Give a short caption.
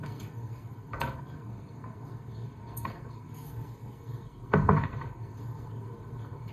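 A few sharp light clicks and clinks over a steady low hum.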